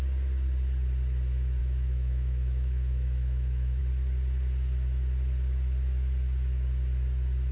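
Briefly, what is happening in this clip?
Lexus engine idling steadily just after a cold start on E85 fuel, a constant low hum heard from the driver's seat.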